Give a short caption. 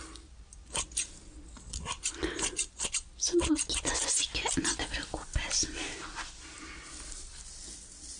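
Hairdressing scissors snipping the ends of a lock of hair close to the microphone, trimming off damaged ends. The snips come in short clusters.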